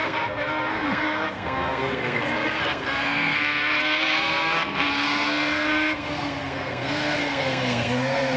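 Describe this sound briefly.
BMW M3 E30 rally car's S14 four-cylinder engine at full throttle on a stage, its pitch climbing in steps through the gears.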